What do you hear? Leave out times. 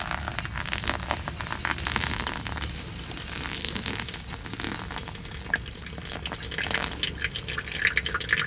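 Hand coffee grinder being cranked.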